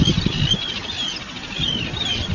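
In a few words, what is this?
birds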